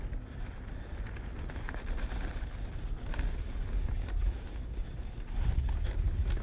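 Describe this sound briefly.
Specialized S-Works Demo 8 downhill mountain bike ridden fast down a dirt flow trail, heard from a GoPro on the rider: heavy wind rumble on the microphone over tyre noise, with the chain and frame rattling and sharp knocks from bumps and landings.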